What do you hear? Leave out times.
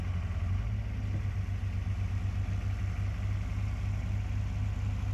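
Case 75XT skid steer's diesel engine running steadily while the machine drives and works its loader arms.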